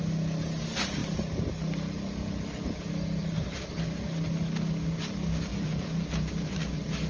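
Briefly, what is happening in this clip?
A steady low motor drone runs throughout, with a few sharp clicks and rustles as the tent panel's fabric, straps and hooks are handled.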